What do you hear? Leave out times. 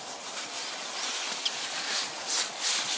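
Irregular rustling and handling noises, like fabric and gear being moved about, coming and going with quieter stretches between.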